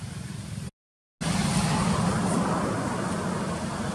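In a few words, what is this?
ambient noise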